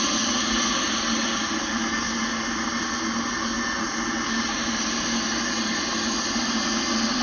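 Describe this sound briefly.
Stainless steel electric kettle heating water.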